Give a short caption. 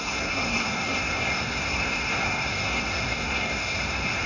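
Jet turbine of the Aftershock jet-powered drag vehicle running steadily at the starting line: a constant high whine over a steady rush of exhaust noise, with crowd chatter underneath.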